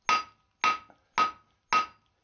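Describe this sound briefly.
Hammer blows on hot steel on an anvil, each strike with a short metallic ring, fullering either side of a tomahawk's eye. About nine spaced, uneven blows come first.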